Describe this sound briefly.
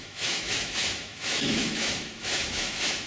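A group of feet shuffling and sliding across a stage floor in step.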